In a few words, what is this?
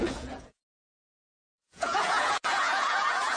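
laughter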